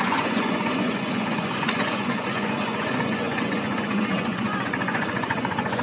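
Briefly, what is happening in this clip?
5-inch gauge miniature steam locomotive working along the track, its exhaust beating quickly and evenly and getting louder as it approaches.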